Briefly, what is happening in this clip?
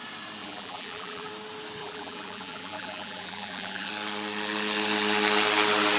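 Align T-Rex 450 Pro V2 electric RC helicopter in flight: a steady high whine from its motor and gears with a lower rotor hum, growing louder as it flies in close.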